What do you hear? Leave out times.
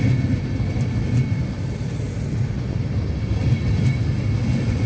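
Train running, a steady low rumble with a faint high squealing tone and occasional clicks.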